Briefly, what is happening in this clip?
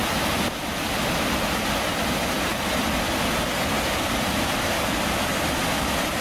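Steady, loud rush of a waterfall plunging onto rock and churning whitewater, dipping briefly a few times.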